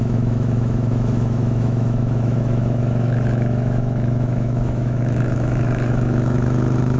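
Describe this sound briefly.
Motorcycle engine running steadily at road speed, heard from the rider's own bike with wind and road rush. The engine note dips and picks up again a few times as the throttle is eased and opened.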